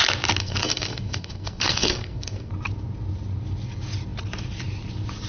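Pokémon TCG booster pack's foil wrapper crinkling and tearing in a run of crackly bursts over about the first two seconds. Faint ticks of cards being handled follow.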